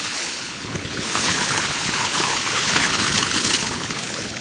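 A tarp rustling as it is handled close by: a loud, uneven rushing noise that swells and dips.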